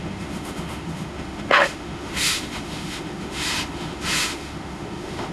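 A fine-tip technical drawing pen scratching on paper in three short strokes, after one sharp click about one and a half seconds in.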